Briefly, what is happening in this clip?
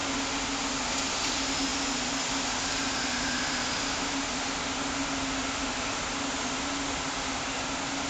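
Ring spinning frames running in a spinning mill: a loud, steady, dense hiss over a constant low hum.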